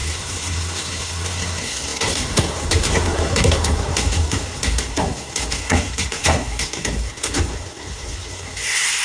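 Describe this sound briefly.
Bicycle drivetrain running on a stand: the chain runs over a 10-speed cassette and an LTWOO A7 rear derailleur with a steady hiss, and the cassette freehub's pawls click as the rear wheel coasts. Later the ticking turns into separate, irregular clicks.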